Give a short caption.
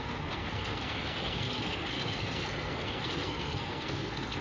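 Kiddie ride train rolling round its circular steel track, the wheels rumbling and clattering steadily on the rails.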